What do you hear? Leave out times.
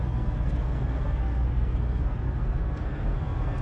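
Steady low rumble of idling diesel semi-truck engines, with people talking faintly in the background and a few sharp clicks.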